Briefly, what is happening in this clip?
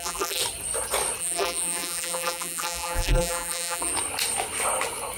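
Close-miked eating of boiled beef on the bone: chewing, with irregular sharp bites and crunches.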